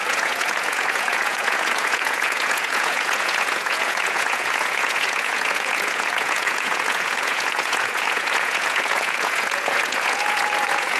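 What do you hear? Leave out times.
Large theatre audience giving a standing ovation: dense, steady applause from many hands clapping at once.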